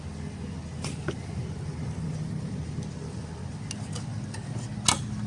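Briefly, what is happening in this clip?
Scattered sharp plastic clicks and knocks as the clear hinged cover over a home battery's breaker panel is handled.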